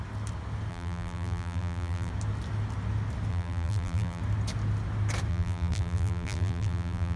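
A motor running steadily with a low, evenly pulsing hum. A few light clicks come in the second half.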